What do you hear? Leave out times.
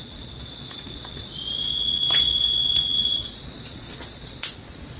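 Night chorus of crickets and other insects in tropical forest: a steady, high-pitched trilling.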